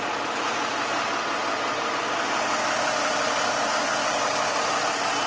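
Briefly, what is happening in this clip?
Diesel engine of a rough-terrain crane running steadily under load as it hoists an overturned tractor, with thin steady whining tones over the engine noise.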